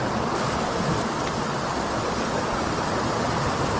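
Shallow stream rushing over rocks, a steady hiss of running water.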